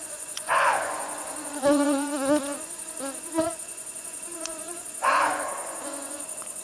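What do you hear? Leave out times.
Mosquitoes whining close to the microphone, the pitch wavering as they fly about.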